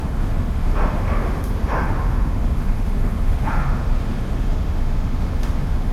Av. Panorama, Valle del Campestre, León, Gto., Mexico - At Panorama Park.
I made this recording on September 9th, 2021, at 8:17 p.m.
I used a Tascam DR-05X with its built-in microphones and a Tascam WS-11 windshield.
Original Recording:
Type: Stereo
En el Parque de Panorama.
Esta grabación la hice el 9 de septiembre de 2021 a las 20:17 horas.
Guanajuato, México, 9 September, 20:17